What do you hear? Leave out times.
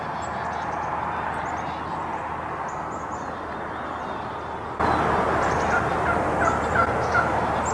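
Outdoor birdsong.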